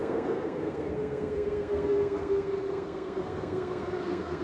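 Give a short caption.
Sokolniki retro metro train running, heard from inside the carriage.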